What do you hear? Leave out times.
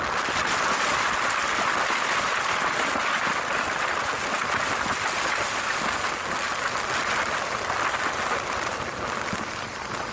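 Steady rushing noise of a motorbike riding at speed through rain: rain and wind on the handlebar microphone, with tyres on the wet road.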